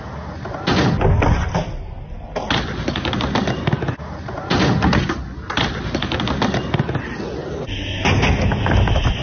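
Skateboard popping flip tricks and landing: several sharp wooden cracks of the tail snapping and the board slapping down on concrete, between them the rumble of hard urethane wheels rolling on the concrete.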